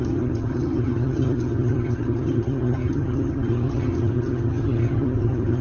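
Long fingernails scratching a flaky scalp in quick, repeated strokes, several a second, faint and thin in sound. A steady low rumble underlies it and is louder than the scratching.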